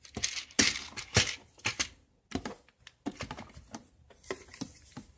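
Medicine boxes and bottles being handled and moved about on a shelf: an irregular run of rustles, clicks and light knocks of cardboard and plastic packaging.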